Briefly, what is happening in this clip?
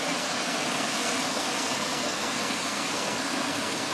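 Tractor-powered wheat thresher running steadily, driven by the Al-Ghazi tractor's diesel engine: a continuous mechanical drone with a steady low hum under dense hiss from the threshing drum.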